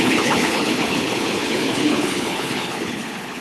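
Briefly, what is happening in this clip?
Freight train of tank wagons hauled by an SBB Cargo class 482 electric locomotive passing at close range: steel wheels running on the rails in a loud, steady rush.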